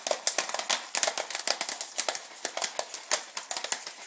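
Jiffy Pop popcorn kernels popping inside the expanded foil dome of the stovetop pan: a dense, irregular run of sharp pops.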